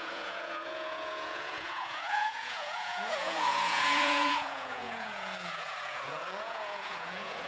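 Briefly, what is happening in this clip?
Race car engines revving up and dropping back through a hairpin.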